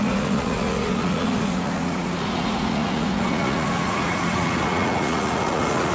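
Twin jet engines of a Batik Air Boeing 737 at takeoff power as it climbs out: a steady, broad jet roar. A low hum underneath fades out about two seconds in.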